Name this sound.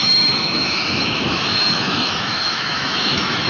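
jet engine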